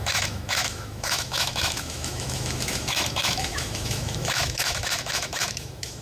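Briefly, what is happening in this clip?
Airsoft rifles firing single shots: sharp cracks in irregular strings of two to four, with short pauses between the strings.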